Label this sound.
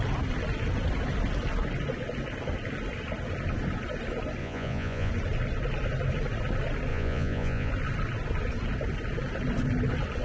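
stream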